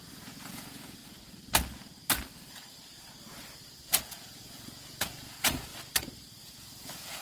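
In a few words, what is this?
plant picking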